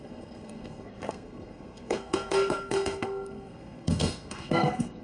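Kitchen containers clinking and knocking on a countertop: a quick run of taps, some carrying a short ringing tone, about halfway through, then two separate knocks near the end.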